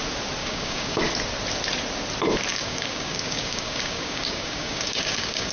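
A metal spoon scooping and mixing mapo tofu and rice on a plate: two sharp knocks of the spoon against the plate, about a second apart, then a few faint light clinks near the end, with soft squishing of the saucy food.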